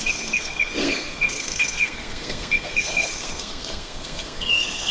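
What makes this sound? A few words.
songbird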